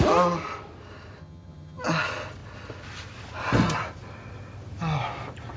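A young man's strained gasps and groans as he struggles on the toilet, coming in about four short bursts a second or more apart.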